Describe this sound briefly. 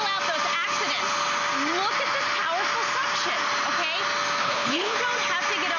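Bissell Spot Clean Pro portable carpet deep cleaner running with a steady motor whine and suction hiss as its hand tool scrubs a spill out of the carpet.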